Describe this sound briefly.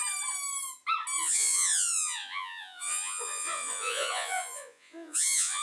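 Puppy howling: a run of about eight high-pitched howls with short breaks between them, most falling in pitch, the last one the longest.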